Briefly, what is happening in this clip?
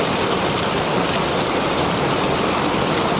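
Rain falling steadily: a dense, even hiss of many drops that does not let up.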